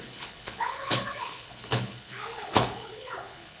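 Hands slapping and crushing a hot, freshly cooked porotta on a kitchen counter to open its flaky layers: three sharp slaps a little under a second apart. Voices are heard between the slaps.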